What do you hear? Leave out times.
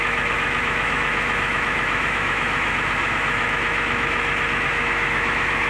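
Forklift engine running steadily.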